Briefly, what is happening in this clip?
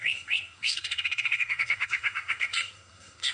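Cucak ijo (green leafbird) singing loudly in bursts: fast rattling trills alternating with slurred, bending whistled notes.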